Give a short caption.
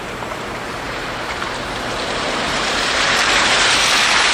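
Outdoor city street noise in a snowstorm.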